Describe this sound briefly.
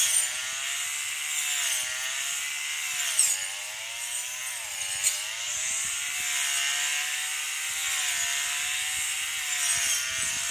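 Brush cutter's small two-stroke engine running while cutting grass.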